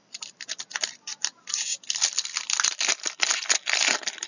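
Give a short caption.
Trading cards being handled and flipped through by hand close to the microphone: a run of crisp clicks and rustles.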